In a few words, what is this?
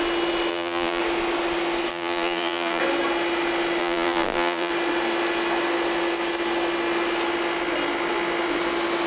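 bird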